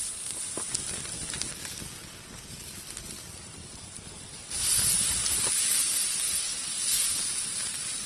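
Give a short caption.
Food sizzling as it cooks over a wood fire, with scattered pops and crackles.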